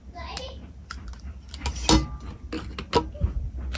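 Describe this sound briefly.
Scattered small clicks and taps from handling a Zippo lighter and its accessories.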